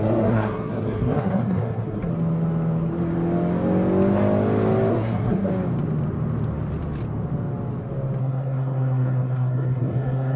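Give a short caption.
Tuned 400 bhp Ford Focus ST's engine and exhaust under hard driving, the note swelling and falling in pitch as it accelerates, shifts and lifts off.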